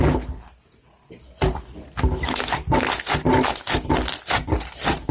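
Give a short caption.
Gold glitter slime squished, poked and kneaded by hand, making dense, irregular wet clicks, pops and crackles.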